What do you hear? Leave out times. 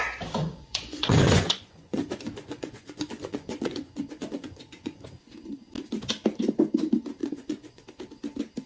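A pumpkin held upside down and knocked on a table to empty its loosened pulp and seeds.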